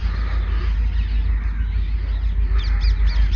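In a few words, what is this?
train horn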